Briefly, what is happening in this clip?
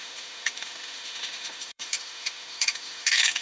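Small clicks and ticks of wire terminals being handled and fastened at a mower battery.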